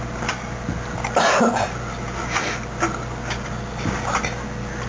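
A man coughs once, about a second in. A few faint clicks follow as a component is pressed into a slot on a PC motherboard.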